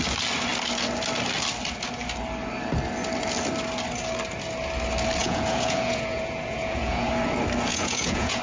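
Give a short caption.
Vacuum cleaner motor running with a steady whine while it sucks up shiny confetti debris from carpet, the pieces rattling and clicking through the head in irregular bursts.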